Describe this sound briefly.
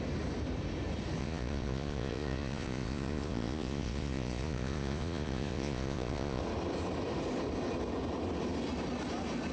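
Freight cars of a Norfolk Southern mixed manifest train rolling past at a grade crossing: a loud, steady rumble of steel wheels on the rails that is heaviest in the low end.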